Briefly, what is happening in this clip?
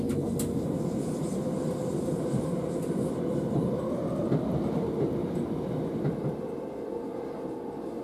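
Passenger train running, heard from inside the carriage.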